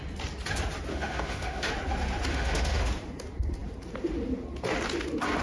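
Pigeons cooing, with a low rumble in the first half and a few sharp knocks, the loudest a little before the end.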